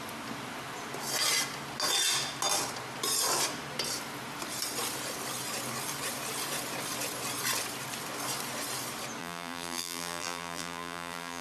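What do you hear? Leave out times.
Slotted metal spoon stirring and scraping whole-wheat flour roasting in ghee in an aluminium kadhai, with a soft sizzle; the flour is now roasted.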